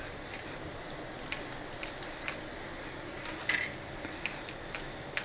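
Knife cutting steamed muthiya on a ceramic plate: faint scattered clicks of the blade meeting the plate, with one sharper clink about three and a half seconds in.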